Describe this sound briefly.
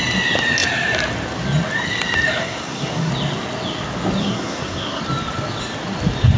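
Animal calls.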